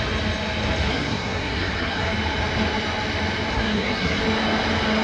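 Loaded container wagons of a freight train rolling past at speed: a steady rumble of steel wheels on the rails, with a few sharp wheel clacks near the end.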